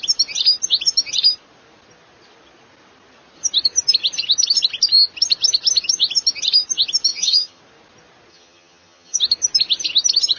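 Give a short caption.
European goldfinch singing.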